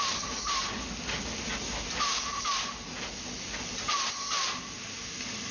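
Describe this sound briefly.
Small metre-gauge steam locomotive running, heard from its front end.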